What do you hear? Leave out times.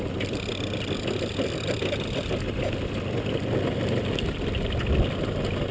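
A small outboard-powered fishing boat on the water, giving a steady low rumble.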